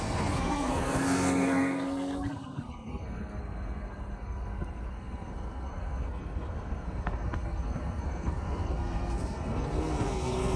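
Turbocharged cars (Mitsubishi Evo VII, Toyota Supra Mk4, MR2) accelerating hard, heard through an open car window with heavy wind and road rush. The engine note holds briefly about a second in, then falls away. From about nine seconds in it climbs steadily again as the cars pull.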